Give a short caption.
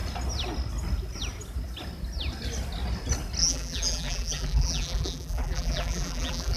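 Birds calling outdoors.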